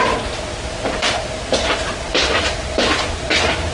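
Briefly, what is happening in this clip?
Kitchen handling noise: a string of short knocks and clicks from a saucepan being moved and set on the stove and cupboard doors being worked, over a steady faint hum.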